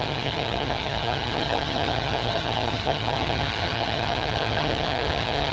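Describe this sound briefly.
Mandazi dough deep-frying in hot cooking oil.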